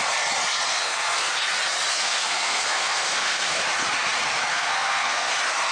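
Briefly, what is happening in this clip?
A blue streamlined A4-class steam locomotive working past with its train of coaches, the exhaust and running noise mixed into a steady rush of wind.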